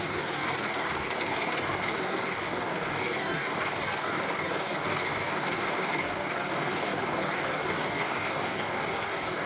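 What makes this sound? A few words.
tractor engine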